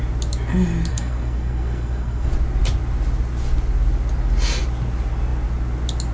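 Trading cards handled at the table: a few scattered light clicks and a short rustle about two-thirds of the way through, over a steady low hum.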